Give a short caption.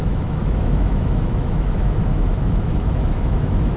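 Steady in-cab drone of a truck driving at highway speed: low engine and road rumble.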